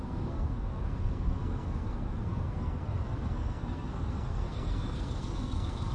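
Steady, fluctuating low rumble of outdoor background noise with no distinct events.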